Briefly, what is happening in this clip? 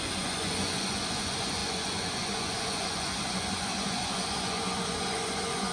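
Jet engines of an Airbus A320-family airliner running at taxi power: a steady rumble and whine with a held low tone throughout.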